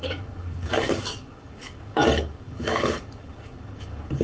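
A metal spoon stirring flour and sponge starter in a ceramic mixing bowl, scraping and clinking against the bowl in strokes about a second apart, the loudest a sharp clink a little past two seconds in.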